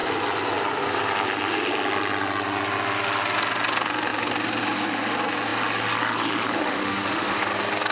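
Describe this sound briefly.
Light helicopter with a two-blade main rotor flying low, its engine and rotors running with a steady drone that shifts slowly in pitch as it manoeuvres.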